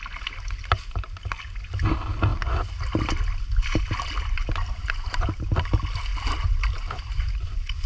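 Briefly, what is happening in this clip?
Water splashing and sloshing around legs wading through shallow muddy swamp water, over a steady low rumble. A few sharp knocks come through.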